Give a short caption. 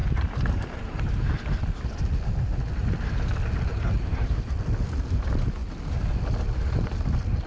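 Mountain bike rolling fast down a dry dirt singletrack: a steady low rumble from the tyres and bike, with small clicks and rattles over the bumps, under heavy wind on the microphone.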